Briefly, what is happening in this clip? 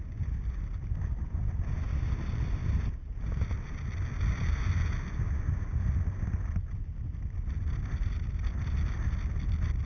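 Airflow buffeting the microphone of a camera mounted on a paraglider in flight, heard as a steady low rumble of wind noise.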